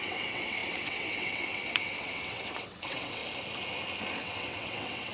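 Small electric motor of a Graham Farish N gauge Class 60 model locomotive running steadily, its wheels and the tank wagons rolling over the track. A single sharp click about one and a half seconds in, and the sound dips away for a moment a little past halfway.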